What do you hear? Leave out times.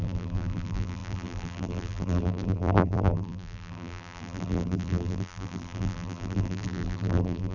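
Wind buffeting the camera microphone in uneven gusts, over the rush of a shallow river.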